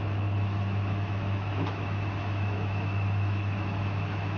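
Puffed-rice roaster machine running: a steady low motor hum under a constant rushing noise, unchanging throughout.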